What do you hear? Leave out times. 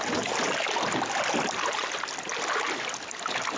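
A person urinating into lake water: a steady stream of pee splashing and trickling into the surface.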